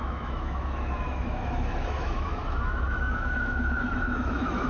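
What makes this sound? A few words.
siren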